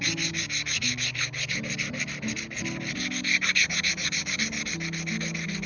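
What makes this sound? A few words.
sandpaper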